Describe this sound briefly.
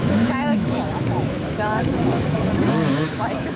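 Several dirt-bike engines revving and blipping at once, their pitches rising and falling over one another as the bikes crawl through an obstacle section.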